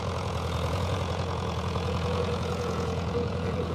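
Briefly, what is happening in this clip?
Tractor's Perkins diesel engine running steadily at idle with a low, even note.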